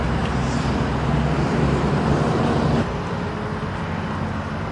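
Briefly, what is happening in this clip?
Road traffic running steadily.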